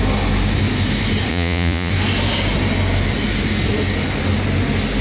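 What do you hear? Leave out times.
Steady machine noise: an even hiss over a low mains-frequency hum that holds unchanged throughout.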